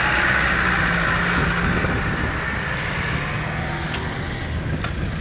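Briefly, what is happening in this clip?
Land Rover Defender driving past close by.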